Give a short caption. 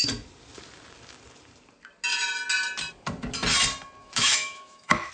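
Kitchen clatter of breakfast being made: dishes, pans and utensils clinking and knocking, with a few short ringing clinks.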